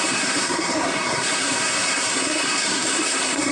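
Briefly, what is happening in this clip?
FORTE SBA 241 twin-pillar horizontal bandsaw running, a steady mechanical whine made of several steady tones.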